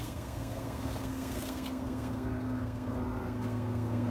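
A steady motor hum at an even, unchanging pitch, starting a moment in.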